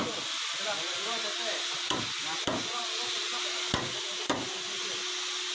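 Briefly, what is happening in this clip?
Handheld electric woodworking power tool working timber: a motor whine that repeatedly drops in pitch as the tool is loaded in the wood and climbs back as it frees, over a steady cutting hiss. Scattered sharp knocks in between.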